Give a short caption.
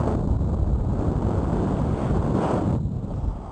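Wind buffeting a camera microphone: a loud, low, rushing rumble that comes in gusts, with several brief lulls.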